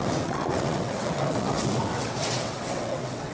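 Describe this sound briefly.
Bowling ball rolling down the lane, with scattered clatter of pins and balls from neighbouring lanes.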